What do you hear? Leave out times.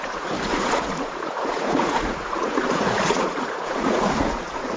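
Shallow creek water sloshing and splashing as someone wades through it, in uneven surges with frequent short louder splashes.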